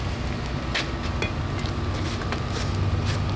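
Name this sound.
forge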